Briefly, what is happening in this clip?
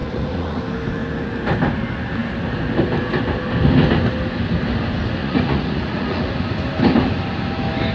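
Nankai 1000 series electric train running on the main line, heard from the front of the car.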